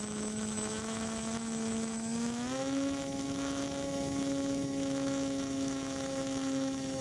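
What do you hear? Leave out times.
Twin 1000KV brushless electric motors driving 10x6 propellers on a foam-board RC plane, heard from its onboard camera.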